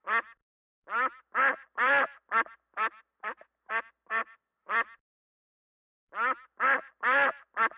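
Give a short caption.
Duck quacking in repeated series of quick, loud quacks.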